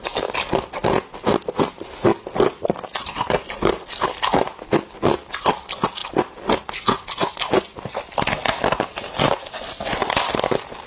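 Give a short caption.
Freezer frost being bitten and chewed close to the microphone: a dense, irregular run of crisp crunches throughout.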